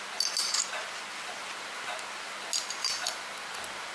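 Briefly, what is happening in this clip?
Light metallic clicks of small steel revolver parts as the hammer is fitted into the frame of a Colt 1860 Army replica.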